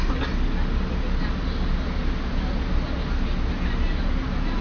Zhudong Station, 新竹縣竹東鎮 - The train arrives
At the station platform, The train arrives